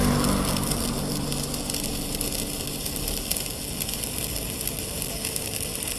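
Stick-welding arc crackling steadily as a Jasic ARC-202 mini inverter welder burns a 3.2 mm electrode into steel, the rod biting in and holding a stable arc.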